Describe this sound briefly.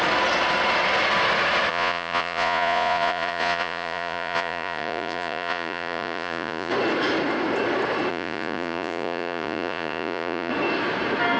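Loram rail grinder train rolling past at close range, its diesel engines and machinery running loudly.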